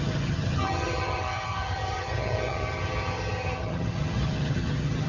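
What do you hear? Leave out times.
Nathan K5LA five-chime air horn on CSX locomotive 130 sounding the grade-crossing signal, long, long, short, long, over the steady rumble of the diesel locomotive. After the last blast the freight cars roll past with wheel clatter on the rails.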